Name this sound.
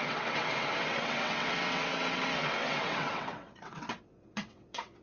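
food processor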